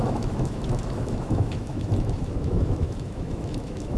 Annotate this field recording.
Tormenta de verano a su paso por Sant Bartomeu, resonando en los campos, valles y colinas que rodean el pueblo.